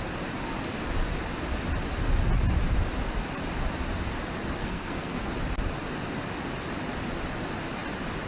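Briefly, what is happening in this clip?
Steady rush of the Brooks River's flowing water and falls, picked up by the live-cam microphone.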